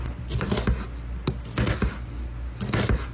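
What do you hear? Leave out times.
Typing on a keyboard: quick, irregular key clicks.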